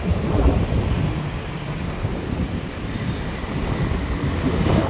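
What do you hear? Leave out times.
Wind buffeting the microphone.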